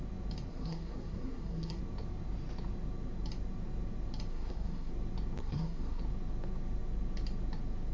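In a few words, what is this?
computer mouse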